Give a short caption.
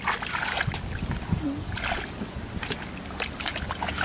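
Hands and feet working through soft mud and shallow muddy water: wet squelching and sloshing with many small scattered splashes and slaps, and a few low thumps.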